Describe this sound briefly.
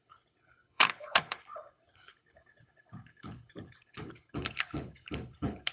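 Wooden chopsticks clicking and tapping against hard-shelled peanut M&M candies on a plate: irregular sharp clicks, a few of them loud.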